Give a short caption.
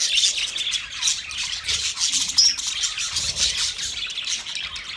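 A flock of budgerigars chirping, many birds calling at once in a dense, continuous chatter of short high chirps.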